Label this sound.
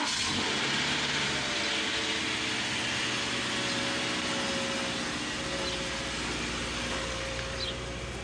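car engine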